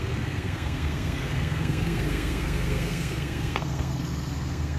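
Steady low rumble of road traffic, with a few faint clicks in the second half.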